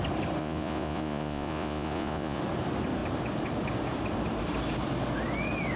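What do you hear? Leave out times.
Trams running slowly around a street-side turning loop, mixed with road traffic noise.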